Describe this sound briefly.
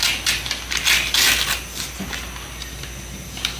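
Paper gelatine packet crinkling and crackling as it is handled and its powder shaken into a bowl of water.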